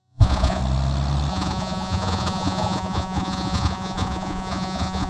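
Belarus MTZ-50 and Fiat 640 diesel tractor engines running hard under load, a steady low drone, while pulling a sugarcane-loaded trolley stuck in mud. The sound cuts in after a brief silence at the very start.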